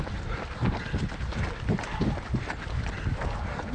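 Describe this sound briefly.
Running footfalls on a gravel-and-dirt path in a steady rhythm, heard from a camera carried by a runner, with a low rumble from the microphone being jostled.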